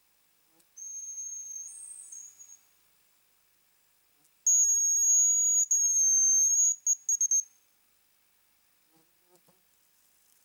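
Hazel grouse whistle calls: a thin, high whistle about a second in that ends in a short warbling trill, then a louder, longer high whistle from about five seconds in that breaks into a few short pips. A few faint rustles near the end.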